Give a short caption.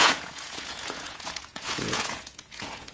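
Clear plastic packaging crinkling and rustling as hands pull it off a smartphone box.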